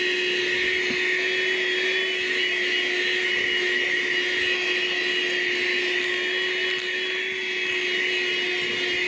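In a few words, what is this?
car vacuum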